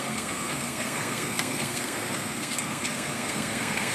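Large fire burning through garages: a steady rushing noise with scattered crackles and pops.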